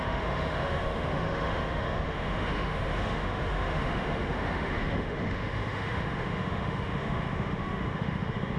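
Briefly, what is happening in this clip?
Yamaha YZ125 two-stroke motocross engine being ridden at low to moderate speed, its pitch rising and falling several times with the throttle, heard from a helmet-mounted camera with rushing wind.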